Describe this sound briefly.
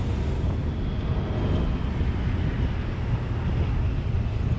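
Passenger train running along the line, heard from on board: a steady low rumble with a noisy wash over it.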